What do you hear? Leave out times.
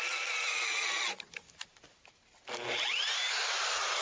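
Corded Milwaukee Magnum Hole Shooter drill boring a 1.5-inch auger bit into a timber beam, the motor whining as the bit chews through the wood.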